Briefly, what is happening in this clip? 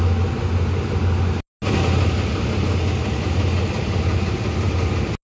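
Diesel locomotive engine running with a steady low hum as the locomotive rolls slowly past on a shunting move.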